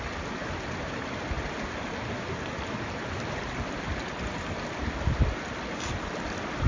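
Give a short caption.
Creek water running over rocks, a steady rush. A few short low thumps on the microphone stand out above it.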